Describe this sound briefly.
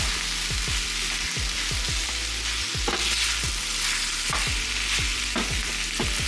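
Diced potatoes frying in a cast-iron skillet, sizzling steadily, while a wooden spoon stirs them, with scrapes and sharp knocks of the spoon against the pan now and then.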